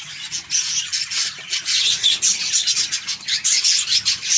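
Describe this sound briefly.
A flock of budgerigars chattering continuously, a dense overlapping mix of chirps and warbles with no pauses.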